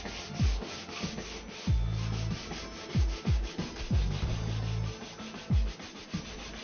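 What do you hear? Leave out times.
500-grit sandpaper on a rubber sanding block rubbed back and forth in quick, repeated strokes over a metal panel coated with cured Auto Air sealer, smoothing the sealer for a base coat. A deep, repeating beat runs underneath.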